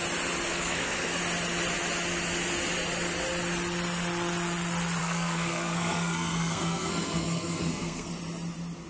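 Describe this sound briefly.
Twin-turboprop commuter plane's engines powering up for takeoff.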